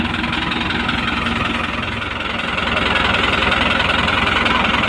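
Diesel farm tractor engines idling with a steady drone, a little louder from about three seconds in.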